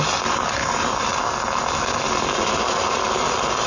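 Handheld battery-powered milk frother whisking coffee in a mug, running steadily with a frothy hiss as it churns the liquid.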